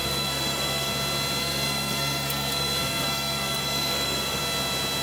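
Cessna 172's engine and propeller droning steadily in the cabin at reduced descent power, with a steady high-pitched whine over the drone.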